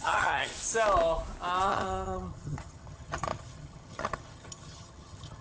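Brief voice sounds in a small room: short wordless vocal sounds, then a held pitched vowel. A knock follows about two and a half seconds in, with a couple of faint clicks after it.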